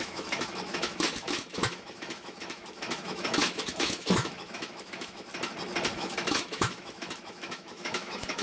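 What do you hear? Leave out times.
Associated 1.75 hp air-cooled hit-and-miss engine running.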